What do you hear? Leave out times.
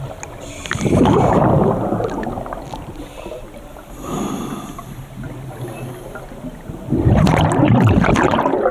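Scuba diver breathing through a regulator underwater.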